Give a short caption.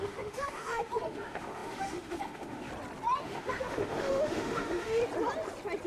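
Water splashing in a swimming pool as people swim and wade, with children's voices calling out and chattering throughout.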